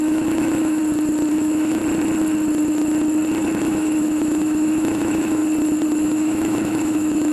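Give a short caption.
Metal lathe turning a large metal workpiece on a live centre while the tool takes a cut.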